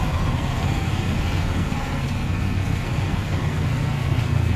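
Street traffic: vehicle engines idling and running slowly, over a steady hiss of rain.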